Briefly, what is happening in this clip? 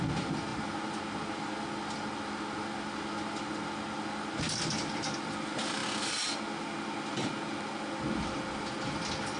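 Seoul Subway Line 5 train heard from the driver's cab while running on depot track.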